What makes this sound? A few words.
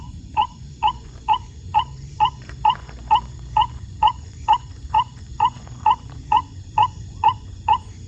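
waterhen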